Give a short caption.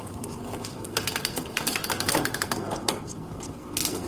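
Bicycle rear hub's freewheel ratcheting while the rear wheel spins in a workstand.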